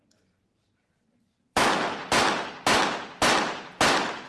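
A five-shot rapid-fire series from a .22 Short rapid fire pistol: five sharp shots about half a second apart, each ringing briefly before the next.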